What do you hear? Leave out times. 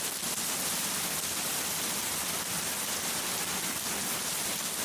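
Steady rain: an even, high hiss of falling drops with faint fine patter, holding at the same level throughout.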